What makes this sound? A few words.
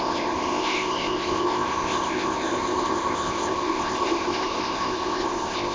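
nail drill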